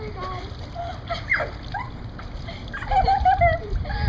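Swimming-pool water splashing around girls standing in it, with their high voices breaking out in short rising cries and squeals.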